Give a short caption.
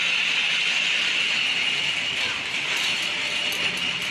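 Steady mechanical din of workshop machinery running.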